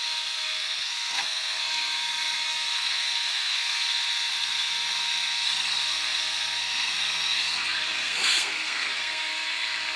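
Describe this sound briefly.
Handheld leaf blower running steadily: a rushing hiss of air over a steady mechanical whine.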